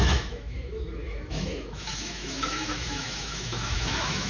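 A single loud knock of kitchenware just after the start, then a steady hiss that begins about two seconds in and carries on: kitchen work at the sink or stove.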